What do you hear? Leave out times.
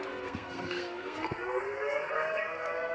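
Outdoor tornado warning siren sounding in its routine monthly test: one long, steady wail rich in overtones.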